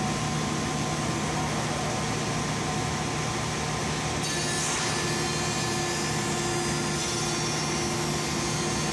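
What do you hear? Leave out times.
Unique 2722 CNC machining center's router spindle running and cutting profiles into the ends of two solid wood door rails at once, a loud steady machining noise.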